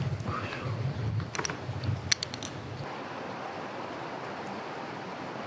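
Outdoor ambience with wind rumbling on the microphone and a few light, ringing metallic clinks about two seconds in. After about three seconds the rumble drops away to a steady, thinner outdoor hiss.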